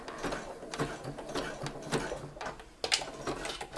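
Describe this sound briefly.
Juki sewing machine running at a steady speed, sewing a zigzag stitch to attach hook-and-eye tape, with a fast even stitch rhythm.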